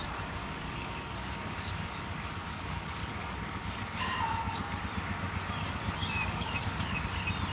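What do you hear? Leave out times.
Outdoor location ambience.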